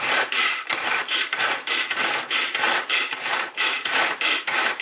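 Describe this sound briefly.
A hand-operated food chopper chopping onion.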